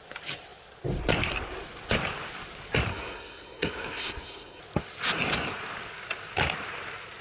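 A blade chopping down onto a wooden chopping surface in steady sharp strokes, a little under one a second, with a short lull of lighter hits in the middle. This is typical of cutting up plants or vegetables for animal feed.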